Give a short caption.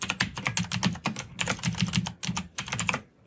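Fast typing on a computer keyboard: long runs of rapid keystrokes broken by a few short pauses.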